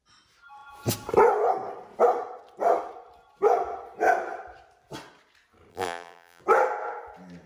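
Chocolate Labrador retriever barking excitedly to greet its owner coming home: about ten loud barks, less than a second apart. A sharp knock comes just before the first bark, about half a second in.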